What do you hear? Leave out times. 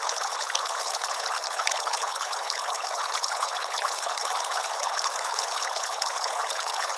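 Water from a Sunnydaze Classic Tulip three-tiered outdoor fountain, spilling over the edges of its tiers and splashing into the basins below. The trickling and splashing is steady and unchanging.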